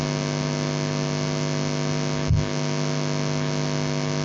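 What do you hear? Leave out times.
Steady mains hum with many overtones on a blank stretch of an old cassette tape transfer.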